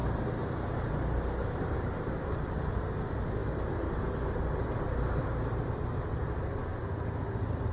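Steady engine and road noise from a motor scooter riding slowly in stop-and-go traffic.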